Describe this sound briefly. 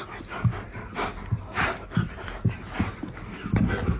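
Golden retriever puppy and husky play-wrestling: dog panting and mouthing noises in irregular short bursts, with no barking.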